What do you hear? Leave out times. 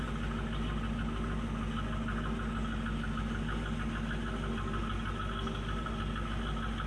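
Stock 1985 Camaro IROC-Z's LG4 305 V8, with its Quadrajet four-barrel carburettor, idling cold, heard at the exhaust.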